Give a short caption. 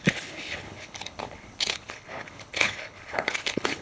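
Card-and-plastic packaging being torn and peeled open by hand.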